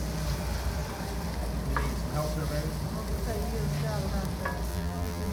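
Wooden spatulas stirring and scraping fried rice across a hot griddle plate, over a steady sizzle, with a few sharp clicks as a spatula knocks the plate.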